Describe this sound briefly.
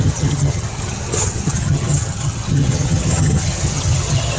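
Outdoor ambience while walking through a meadow: soft footsteps and rustling of plants, with irregular low rumbles on the microphone.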